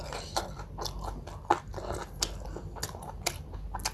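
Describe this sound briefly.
Close-up eating of an ayam penyet meal with raw vegetables: irregular crunching and chewing, full of sharp crisp clicks, going on throughout.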